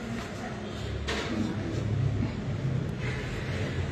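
Muffled, indistinct voices with room noise, and two brief rustles, about a second and about three seconds in.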